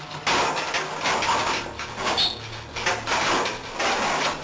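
Sheet-metal heat pump cabinet panel being wrenched back and forth by hand: repeated surges of metal rattling, scraping and flexing, about one a second.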